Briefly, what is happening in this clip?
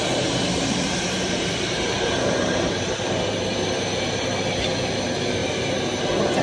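Steady mechanical background noise: an even rumble and hiss with faint, held humming tones and no distinct events.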